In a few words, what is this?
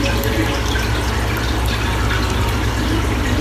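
room tone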